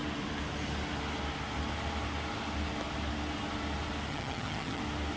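Steady mechanical hum of a running fan: a low drone with two faint steady tones above it, unchanging throughout.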